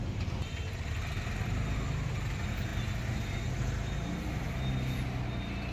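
Auto-rickshaw engine running, heard from inside its open passenger cabin, with the steady rumble of the surrounding road traffic.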